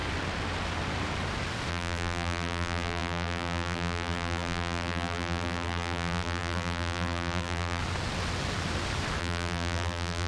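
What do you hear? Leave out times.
Steady in-flight noise of a Robinson R22 helicopter: a constant rush of wind over the camera with a steady low drone from the engine and rotor underneath.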